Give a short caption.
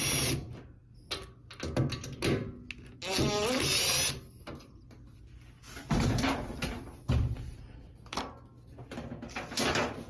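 Cordless drill-driver running in several short bursts as it backs out the screws holding the top-panel brackets of a front-load washing machine, with clicks and knocks of handling between the bursts.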